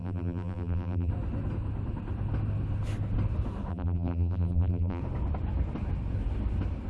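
Metra commuter train running over the track as it slows, a steady low running noise from the wheels and rails. A few sharp clicks, the strongest about two and a half seconds in, come from the wheels passing over rail joints.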